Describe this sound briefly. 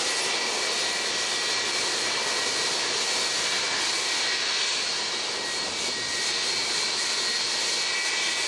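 Boeing 757-300's twin turbofan jet engines whining and rumbling at taxi power.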